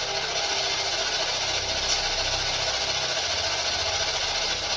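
Steady hiss with a low, rhythmic pulsing hum beneath it, and one faint tick about two seconds in.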